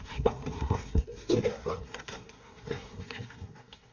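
A Bengal cat scrambling inside a cardboard box: repeated scratching, rustling and knocks against the cardboard, with a short voice-like sound about one and a half seconds in.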